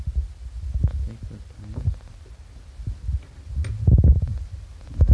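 Low, irregular rumbling and thumping from a handheld camera's microphone being handled and moved. It swells about four seconds in and again near the end.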